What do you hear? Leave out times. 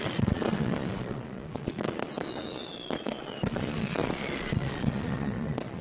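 Mascletà: a dense, unbroken barrage of firecracker bangs.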